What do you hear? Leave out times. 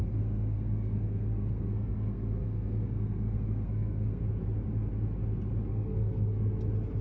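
New Holland CR9070 combine harvester running steadily while unloading grain through its unloading auger, heard from inside the cab as a loud, even, low hum.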